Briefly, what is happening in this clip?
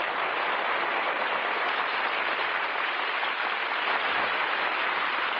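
Studio audience applauding steadily, a dense even patter of many hands clapping, heard on a narrow-band old radio broadcast recording.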